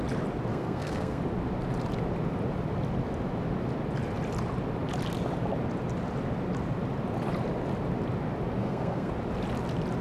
Lithuania, Anyksciai, under the bridge
night sounds of the flooded river after autumn's rain and a dam in the distance..recorded while waiting for Nurse With Wound live...
Anykščiai district municipality, Lithuania, 10 November 2012